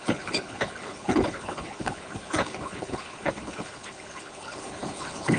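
A string of separate sharp clicks and light knocks, with a short rattling cluster near the end: a 3D-printed plastic bearing block being handled and set between the steel jaws of a bench vise.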